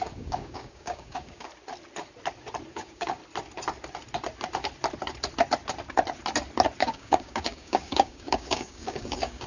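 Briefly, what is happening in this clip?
A team of horses pulling a horse-drawn hearse, their hooves clip-clopping on a tarmac road. The hoofbeats grow steadily louder as the horses draw near.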